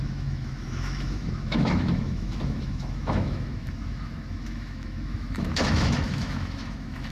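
John Deere 1110D forwarder's diesel engine running steadily while its high-tip bin is lowered hydraulically, with heavy clunks: loud ones about one and a half seconds in and about five and a half seconds in, lighter ones in between and near the end.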